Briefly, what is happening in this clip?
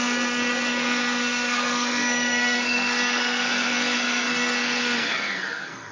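Makita CL282FD 18V cordless stick vacuum with a brushless motor, switched on and running with a steady high whine.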